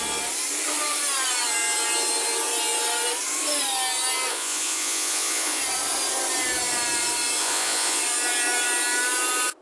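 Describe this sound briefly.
Pneumatic angle grinder with a 2-inch Roloc sanding disc running against the cut edges of a steel sign, a high whine whose pitch wavers.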